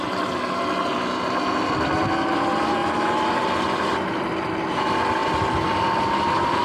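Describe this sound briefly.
Sur-Ron X electric dirt bike's motor and chain drive whining while riding.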